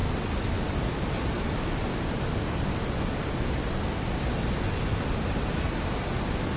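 Waterfall pouring onto rocks: a loud, steady rush of water, heaviest in the low end.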